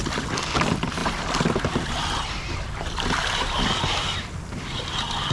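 Wind buffeting the microphone over water lapping and splashing against a kayak's hull as it moves across choppy water, with a few light knocks.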